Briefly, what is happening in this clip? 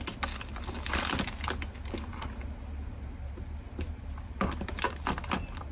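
Small plastic diamond-painting bead bottles clicking and clacking as they are picked up and set down into a clear plastic storage case, in irregular light taps. A steady low hum runs underneath.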